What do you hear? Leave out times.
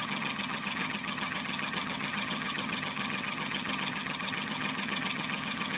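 Star 200 truck's six-cylinder diesel engine idling steadily just after a cold start at −10 °C with no glow plugs.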